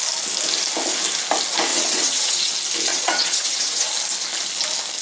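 Taro pieces sizzling in hot mustard oil in a frying pan, a steady frying hiss, with scattered knocks and scrapes of a wooden spatula stirring and turning them.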